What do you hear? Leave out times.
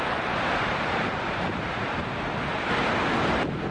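Steady rushing noise of heavy rain and wind buffeting the microphone.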